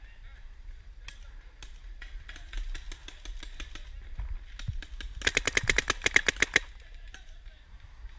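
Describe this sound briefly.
Paintball markers popping in scattered shots.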